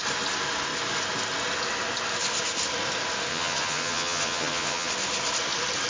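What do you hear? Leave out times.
Liquid poured into a glass jar, with a tone rising in pitch as the jar fills.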